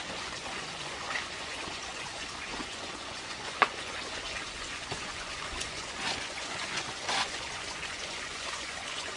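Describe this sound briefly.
A steady hiss of trickling water.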